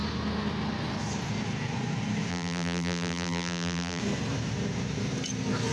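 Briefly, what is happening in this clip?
Steady background traffic noise.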